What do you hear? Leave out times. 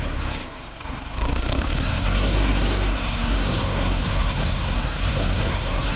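Mahindra Arjun 555 DI tractor's four-cylinder diesel engine running hard under load as the rear wheels spin in mud.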